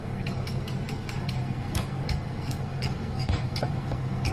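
Kitchen knife point jabbed again and again into raw red potatoes to prick holes in the skin: a quick, irregular run of small clicks and taps, with one louder knock about three and a half seconds in.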